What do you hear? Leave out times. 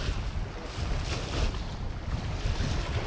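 Wind rumbling on the microphone over choppy water.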